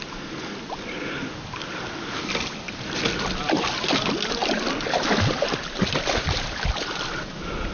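Hooked fish thrashing and splashing at the water's surface close to the bank, a busy run of splashes and knocks that is densest from about two and a half to seven and a half seconds in.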